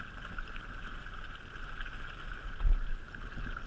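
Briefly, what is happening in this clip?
Personal watercraft engine running, heard muffled under steady water and wind noise.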